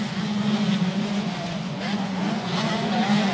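125 cc two-stroke motocross bikes racing, their engines buzzing at high revs with pitch that rises and falls as the riders work the throttle.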